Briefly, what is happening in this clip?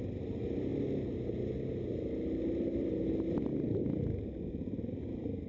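Single-cylinder supermoto engine pulling through a shallow stream crossing, the revs rising and falling, with water splashing around the bike.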